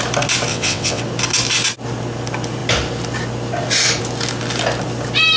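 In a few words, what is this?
sandpaper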